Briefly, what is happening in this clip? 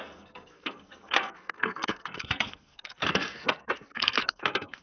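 Close, irregular rustling, scraping and knocking as laundry fabric is handled and moved about.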